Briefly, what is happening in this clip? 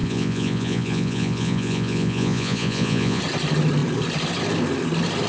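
Carbureted engine swapped into a Mercedes 126, running with no muffler fitted.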